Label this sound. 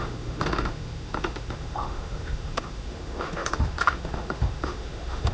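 plastic film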